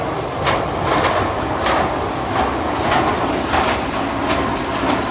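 Amusement-park ride train running along its elevated track: a steady rumbling rush with a regular clack about every two-thirds of a second.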